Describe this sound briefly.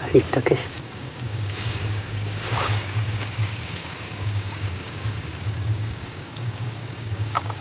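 Insects droning steadily at one high pitch, with a faint low pulsing hum beneath and a few short knocks and rustles.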